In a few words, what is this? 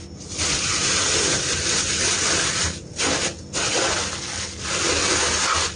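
plastic bag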